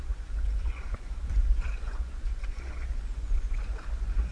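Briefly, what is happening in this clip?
Kayak paddle strokes.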